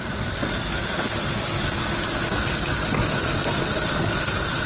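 Sliced almonds frying in butter and a little oil in a pan: a steady, fairly quiet sizzle that grows slightly louder, with a couple of light knocks as a spoon stirs them.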